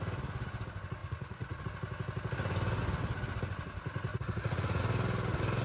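Predator 212 single-cylinder four-stroke engine on a go-kart running and revved twice with the throttle, about two and a half and four and a half seconds in. As it revs, its centrifugal clutch engages and slings the loose drive belt.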